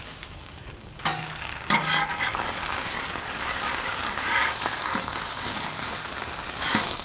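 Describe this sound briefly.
Beef patty and its shredded cheddar-mozzarella cheese skirt sizzling hard on a hot flat-top griddle, with a few sharp scrapes and knocks.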